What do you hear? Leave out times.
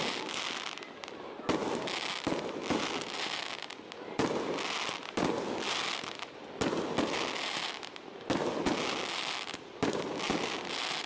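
Professional aerial firework shells bursting in rapid succession.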